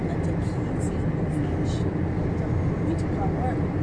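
Steady low rumble of a car driving, heard from inside the cabin: engine and road noise at an even level.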